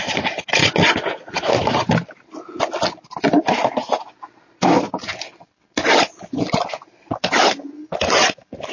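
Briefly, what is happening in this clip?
A cardboard trading-card hobby box being handled and opened by hand: irregular bursts of scraping, crunching and tearing of cardboard and wrapping, with a few sharp knocks against the table.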